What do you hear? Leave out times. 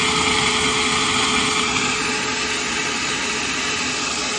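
Wet/dry shop vacuum running, sucking out a clogged air-conditioner condensate drain line to clear the clog.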